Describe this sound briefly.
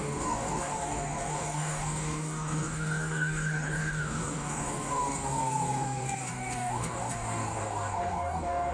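Fire-rescue vehicle's siren on an emergency run.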